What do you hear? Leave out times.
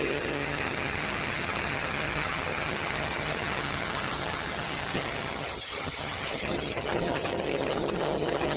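Muddy flash floodwater rushing past with a steady, loud noise.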